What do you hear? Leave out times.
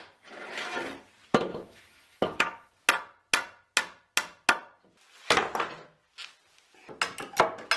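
Old wooden boards being worked with a steel pry bar and shifted: a quick run of sharp knocks of metal and wood on wood, with several stretches of clatter and scraping in between.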